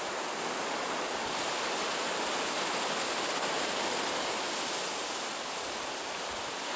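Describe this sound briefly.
Sea surf washing onto a sandy beach.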